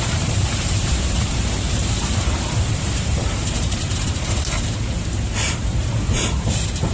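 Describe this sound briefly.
Ballpoint pen scratching on paper in short drawing strokes, over a steady low hum.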